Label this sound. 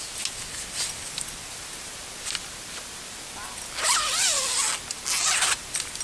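zipper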